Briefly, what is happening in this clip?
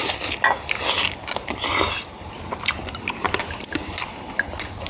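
Close-up eating sounds of people chewing and biting into braised chicken and webfoot octopus, with scattered light clicks of chopsticks and bowls.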